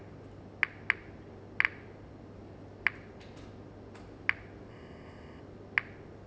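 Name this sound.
Geiger counter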